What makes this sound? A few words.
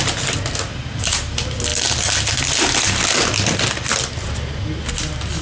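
card pack wrapper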